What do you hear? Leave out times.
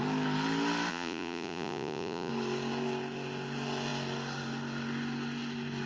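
Supercharged mud-truck engine running hard and loud.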